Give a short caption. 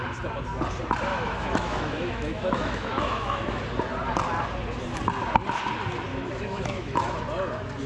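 Pickleball paddles hitting a hollow plastic ball in sharp pops, irregular and frequent, from this and nearby courts, over a steady babble of voices.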